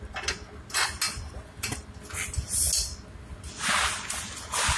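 Hand work on a nut and bolt in a steel sign bracket: a few light metal clicks, then three short scraping rustles.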